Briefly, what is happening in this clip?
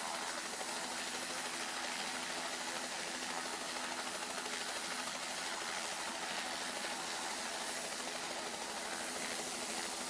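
Air ambulance turbine helicopter running on the ground.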